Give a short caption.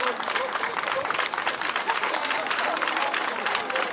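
Audience applauding steadily, with voices heard faintly through the clapping.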